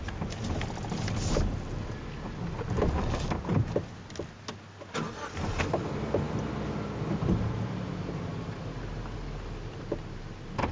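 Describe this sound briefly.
Off-road 4x4 crawling slowly over deep ruts, its engine running at low revs, with frequent short knocks and rattles from the body and suspension as it lurches over the ruts.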